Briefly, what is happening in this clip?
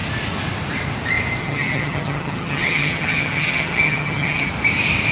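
Tropical outdoor ambience: a steady high insect drone.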